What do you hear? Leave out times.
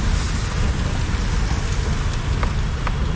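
A vehicle driving along a road: steady engine and road noise, heaviest in the low end.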